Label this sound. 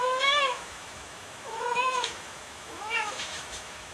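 cat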